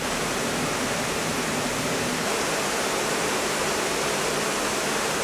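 Steady rushing noise with a faint low hum beneath it, fading in at the start and dropping off just after the end.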